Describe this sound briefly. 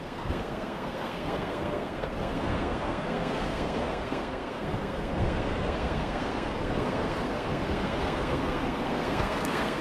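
River rapid rushing steadily, growing gradually louder, with wind buffeting the microphone.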